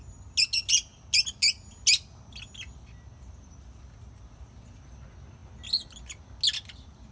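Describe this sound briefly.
Peach-faced lovebirds chirping.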